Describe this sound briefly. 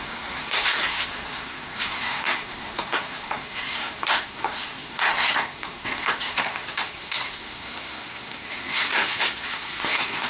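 Vinyl wrap film and its backing paper being handled and peeled off a panel: irregular crinkles, crackles and taps of plastic film and paper, with no steady rhythm.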